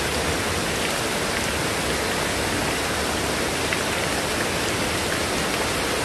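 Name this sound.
rain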